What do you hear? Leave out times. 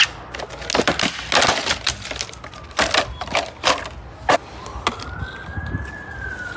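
Handling of cordless power tools.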